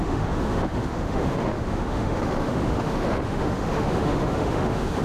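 Steady wind buffeting on the microphone over the low rumble of a vehicle moving along the road.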